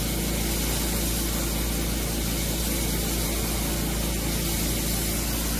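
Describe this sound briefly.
Automatic table sandblasting machine running. A steady hiss of the abrasive blast sits over a constant low hum from the machine's motors.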